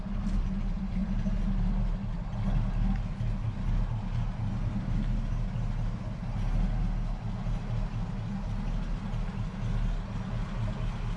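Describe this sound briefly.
1950 Ford F2 pickup's flathead V8 idling steadily.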